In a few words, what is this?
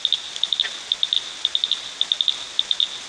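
cricket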